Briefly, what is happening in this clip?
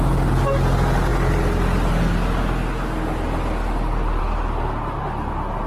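A miniature railway's diesel-outline locomotive runs past with its engine humming steadily, along with the rumble of its wheels on the rails.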